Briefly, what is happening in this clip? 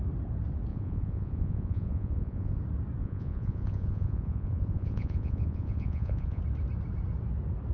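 Steady low outdoor rumble, with a few faint bird chirps now and then.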